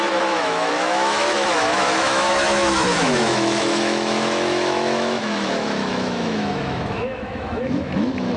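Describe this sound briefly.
Gasser drag-race cars' engines revving hard, the pitch climbing and dropping again and again.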